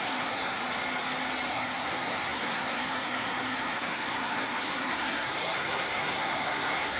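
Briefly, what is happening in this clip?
Engine of heavy tree-service machinery running steadily, its pitch shifting slightly up and down a few times.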